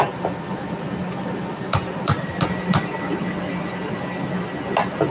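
Scattered sharp clicks over a faint steady hum: a pair near the start, four in quick succession about one and a half to two and a half seconds in, and another pair near the end.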